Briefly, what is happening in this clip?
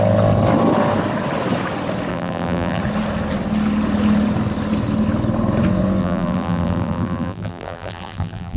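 Small Tohatsu outboard motor pushing an inflatable boat, running steadily.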